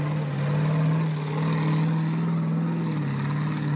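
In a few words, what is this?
vehicle engine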